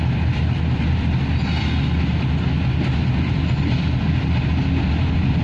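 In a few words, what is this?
diesel locomotive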